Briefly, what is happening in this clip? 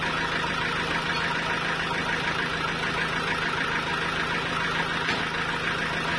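Stationary diesel engine of a home-made band sawmill running steadily, with no cutting under way.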